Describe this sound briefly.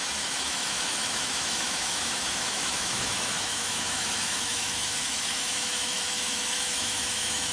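Steam car wash machine running.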